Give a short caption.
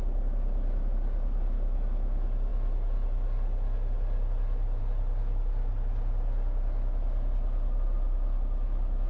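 A 2015 Mack CHU613 truck's diesel engine idling steadily.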